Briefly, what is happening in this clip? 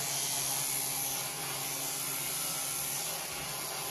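Electric sheep shears running steadily as they cut through a sheep's fleece: a continuous motor whir with a steady hum.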